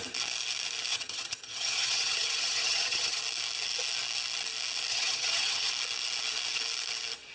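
MIG (wire-feed) welding arc crackling and sputtering as it lays a weld on the cracked snowblower transmission housing: a short, broken start, then a steady run of about five and a half seconds that cuts off suddenly near the end.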